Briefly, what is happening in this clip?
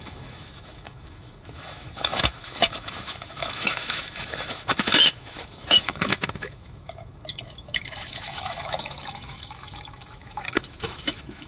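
Dry twigs snapping and crackling while a small kindling fire is laid and lit.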